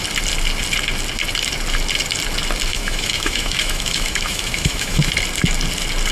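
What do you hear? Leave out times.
Underwater ambience: a steady faint hiss full of scattered small clicks and crackles.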